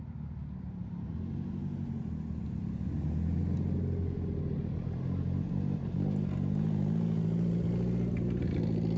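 Exhaust and engine of modified Nissan 240SX coupes rolling slowly past at low revs. The sound swells about a third of the way in and is loudest near the end as one car passes close.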